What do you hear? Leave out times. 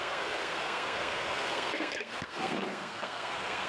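Chopped mixed vegetables sizzling in hot mustard oil in a large karahi as they are sautéed: a steady hiss.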